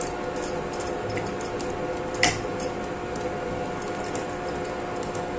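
Induction cooktop humming steadily under a steel pan, with a few light clicks of a spoon against the bowl in the first second and one sharper tap about two and a half seconds in.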